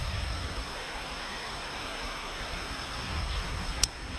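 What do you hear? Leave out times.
Steady rush of a mountain stream.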